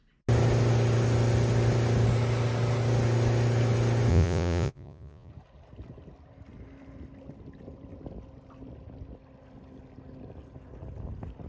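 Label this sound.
outboard motor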